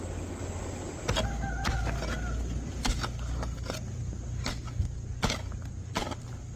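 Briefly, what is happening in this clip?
A hoe chopping into hard, stony soil, one blow after another.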